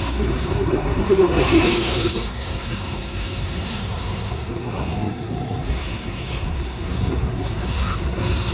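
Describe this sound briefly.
Covered hopper cars of a freight train rolling past, their steel wheels squealing in several high, wavering tones over a steady rumble.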